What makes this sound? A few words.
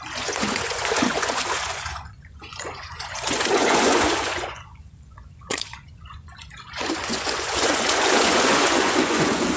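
sea waves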